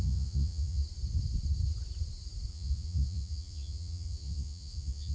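Steady high-pitched insect chorus running without a break, with an uneven low rumble underneath.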